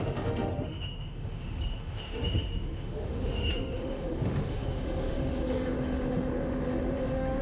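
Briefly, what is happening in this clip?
A crab fishing boat's engine and deck machinery running with a heavy rumble, surging louder a few times early on.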